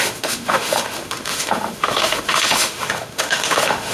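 Aged paper pages of a handmade junk journal being turned and handled: an irregular run of soft crisp rustles and small crackles.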